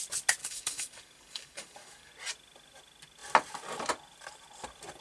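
Scattered light clicks, taps and rustles of hands handling small metal engine parts and tools on a wooden workbench, with two sharper knocks about two thirds of the way in.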